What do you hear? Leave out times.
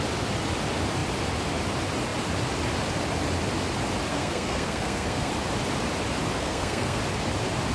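White water rushing down a stepped concrete channel, tumbling over a series of low steps. It makes a loud, steady, unbroken rush of water.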